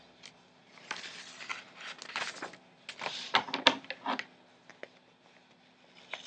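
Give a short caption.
Washi tape pulled off its roll and pressed onto paper, scissors snipping through it, and planner pages being handled: a string of short crackles and snips with pauses between them.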